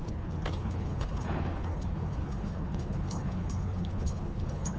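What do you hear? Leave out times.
Street ambience while walking a city sidewalk: a steady low rumble of traffic and passing cars.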